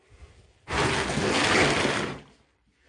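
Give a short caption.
Plastic sack of pellet cat litter being handled: the bag rustles and crackles while the pellets inside shift, in two spells.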